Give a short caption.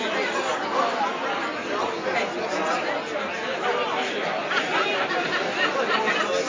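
Indistinct crowd chatter: many voices talking at once in a steady babble, with no single voice standing out.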